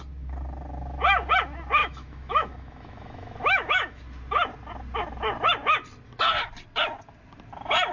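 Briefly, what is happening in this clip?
A litter of young puppies yapping: many short, high-pitched barks, mostly in quick clusters of two or three.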